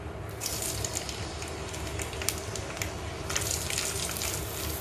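Sliced bitter gourd (karela) dropped by hand into hot oil in a karahi, sizzling and crackling. The sizzle starts about a second in and grows louder about three and a half seconds in as more slices go in. A steady low hum runs underneath.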